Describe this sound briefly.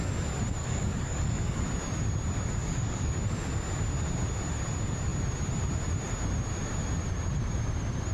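Car driving at speed, heard through an outside-mounted camera: a steady low rumble of wind buffeting the microphone and road noise, with a thin high whistle held throughout.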